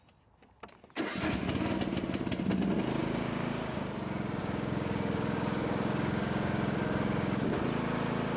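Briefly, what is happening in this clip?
A few clicks and knocks.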